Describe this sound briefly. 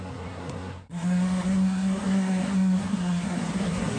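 Supercar engines in slow street traffic over several cut-together clips, among them a Lamborghini Aventador's V12 and a Ferrari 458 Italia's V8, running with a deep steady note that rises in pitch as a car pulls away.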